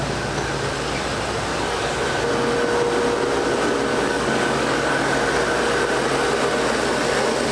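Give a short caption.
John Deere 9800i self-propelled forage harvester running steadily under load while harvesting maize, its Liebherr V12 engine giving a loud, even drone.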